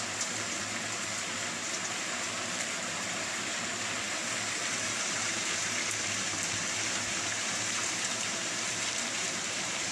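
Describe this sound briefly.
Steady rushing noise of water, with a few faint ticks scattered through it.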